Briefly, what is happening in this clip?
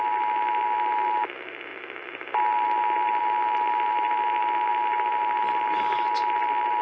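Emergency Alert System tones played through a Kaito Voyager Pro radio's speaker.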